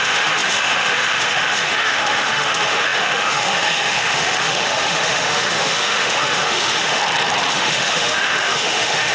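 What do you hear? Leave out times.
O-scale two-rail model train running on the layout, heard from a car riding in the train: a steady mechanical rumble of the model's motor and wheels on the track.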